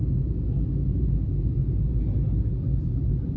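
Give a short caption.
Steady low cabin rumble of an Airbus A320-214 in flight, the noise of its CFM56 engines and the airflow past the fuselage heard from a window seat.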